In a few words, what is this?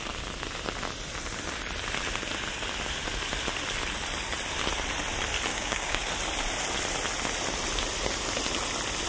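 rain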